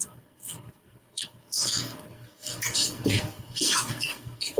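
Handling noise right at the microphone: irregular clicks, taps and cloth rustles over a faint steady low hum.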